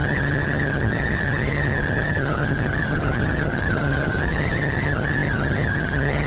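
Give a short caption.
Motorcycle on the move, recorded from on board: steady engine and wind noise with a high whine that wavers in pitch.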